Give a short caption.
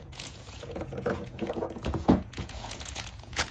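A cardboard game box being opened and its contents handled.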